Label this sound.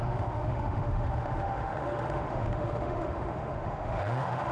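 engine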